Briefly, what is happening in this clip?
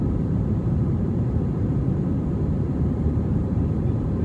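Steady cabin noise inside an Airbus A320 climbing after takeoff: an even, low rumble of the engines and the airflow.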